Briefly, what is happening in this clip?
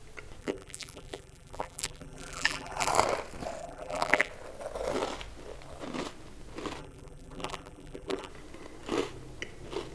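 Close-miked crunching and chewing of crisp fried potato sticks: many sharp crackling bites.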